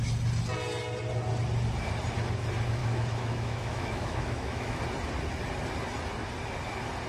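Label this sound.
passing train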